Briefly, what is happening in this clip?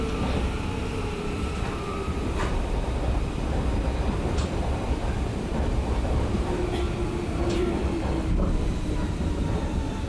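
Hanshin 5001-series 'Jet Car' commuter train running, heard on board: a steady low rumble with scattered wheel clicks over rail joints and a motor and gear whine falling slowly in pitch as the train slows.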